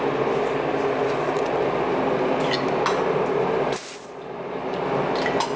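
A steady hum and hiss with a few light clicks as a handheld bidet sprayer is handled. The hum drops out suddenly about two-thirds of the way through, then swells back.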